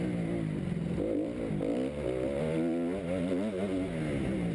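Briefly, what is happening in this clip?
Honda 250 four-stroke motocross bike's single-cylinder engine, ridden hard.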